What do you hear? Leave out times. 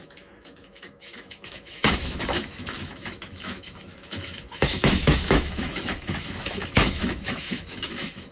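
Boxing-glove punches and kicks landing on a hanging Outslayer heavy bag.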